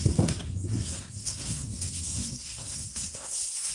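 Uneven low rumbling from a hiker walking uphill on a dry grassy trail close to the microphone, rising and falling about twice a second, over a steady high hiss.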